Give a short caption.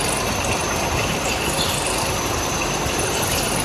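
Continuous rotary-drum carbonization furnace running: a steady, dense mechanical noise from the turning drum and its chain-and-gear drive.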